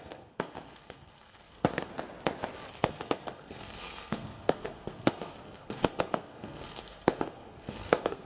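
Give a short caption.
Fireworks display.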